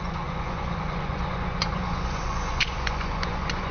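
The crane's engine running steadily at idle, with a few faint clicks.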